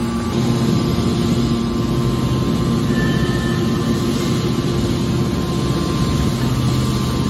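Hydraulic power unit of a scrap metal baler running under load with a steady hum, driving the hinged lid down over a chamber of scrap copper wire.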